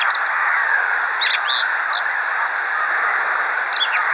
Recorded end of April beginning of May at nightfall
Walenhoek in Schelle/Niel (51°06'37.7"N 4°19'09.6"E)
Recorded with Zoom H4n Pro
created by Wouter lemmens